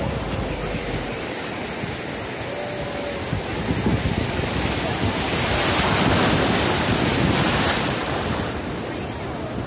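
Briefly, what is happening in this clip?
Ocean surf washing around the shallows.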